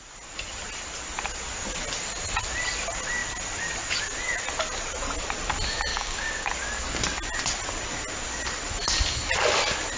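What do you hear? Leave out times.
A hooked fish splashing in a shallow stream.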